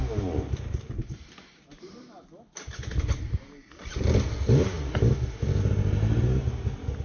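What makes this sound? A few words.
motorcycle engine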